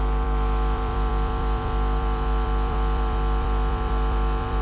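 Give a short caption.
Steady electrical mains hum with many buzzy overtones.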